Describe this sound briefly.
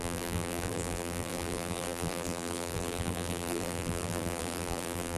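Shallow river flowing over rocks: a steady, continuous rush and babble of water.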